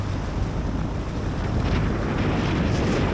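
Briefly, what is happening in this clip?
Ranger RT198P bass boat running across a lake: a steady outboard motor hum under wind on the microphone and water rushing past the hull.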